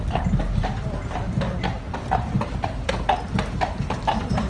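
Carriage horse walking, its shod hooves clip-clopping on the street pavement in an even beat of about three strikes a second, with a low rumble underneath.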